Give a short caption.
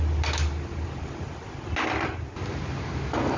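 Light metal clicks and clinks from a truck universal joint cross and its bearing caps being handled and set against the yoke, about five in all.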